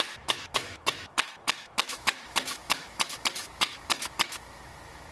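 Nails being driven into T1-11 siding panels: a quick run of about twenty sharp strikes, about four a second, that stops about four and a half seconds in, then one more strike near the end.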